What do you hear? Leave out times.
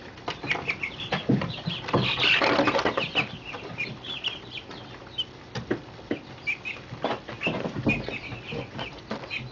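A brood of 30-day-old chicks peeping and chirping in short high calls, some in quick runs.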